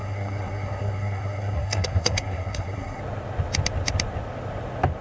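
Computer mouse clicking, two runs of four or five quick clicks about two seconds in and about four seconds in, as a drop-down list is scrolled. A steady low background hum runs under it, and a single soft knock comes near the end.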